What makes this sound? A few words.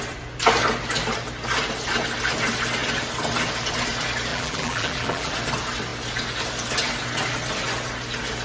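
pouring water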